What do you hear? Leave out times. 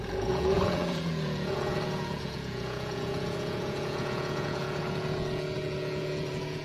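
Old 15 hp Yamaha two-stroke outboard running at idle in a test barrel of water.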